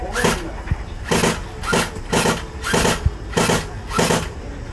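Airsoft pistol firing tracer BBs: a string of about seven sharp shots, irregularly spaced, roughly one every half second to a second.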